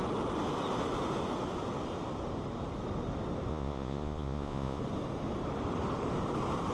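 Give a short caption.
Ocean surf breaking and washing up the beach, with wind buffeting the microphone.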